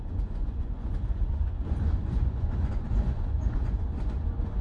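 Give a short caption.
Steady low rumble of a moving KMB double-decker bus heard from inside: its diesel engine and road noise under way.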